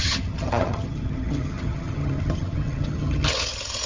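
Impact wrench run on the bolt of a removed car engine mount, with short bursts near the start and a longer, louder burst near the end that stops suddenly.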